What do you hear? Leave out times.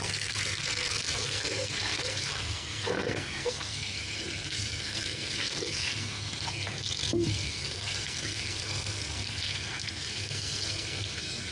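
Kitchen tap running steadily into a sink while a plastic bowl is rinsed under it, with a few knocks as the bowl is handled against the sink.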